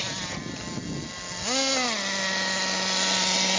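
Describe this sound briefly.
Radio-controlled monster truck's motor running hard as the truck is driven over dirt, its pitch gliding up and down with the throttle and holding steady in between, with a few sudden jumps in pitch.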